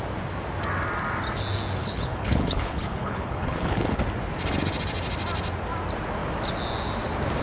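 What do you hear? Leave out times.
Wild birds calling: thin high chirps that fall in pitch, and a harsh call repeated several times.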